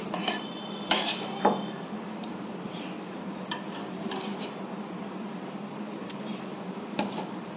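Steel spoon stirring thick gram-flour batter in a glass bowl, with scattered light clinks of the spoon against the glass at irregular moments, over a faint steady hum.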